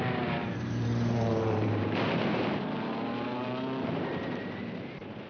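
Propeller aeroplane engines running as planes fly past, the pitch falling with each pass, several passes in a row.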